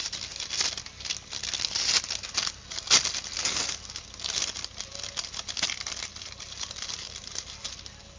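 Gold foil wrapper of a Panini Gold Standard basketball card pack being torn open and peeled back by hand, crinkling and tearing in rapid crackles until about seven and a half seconds in, loudest about three seconds in.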